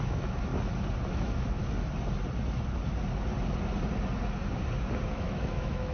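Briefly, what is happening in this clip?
Car driving at highway speed: a loud, steady rumble of road and wind noise.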